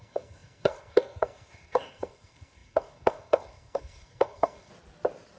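Chalk writing on a blackboard: an irregular run of sharp taps, two or three a second, as each stroke of the numbers strikes the board.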